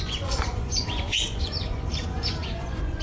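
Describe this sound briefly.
Small birds chirping.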